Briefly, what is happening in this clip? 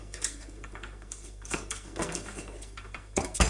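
Scallops being shucked with knives: shells and blades clicking and scraping against each other and against a metal baking tray of cockles, in irregular clatters.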